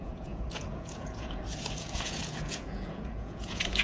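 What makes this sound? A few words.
plastic rustling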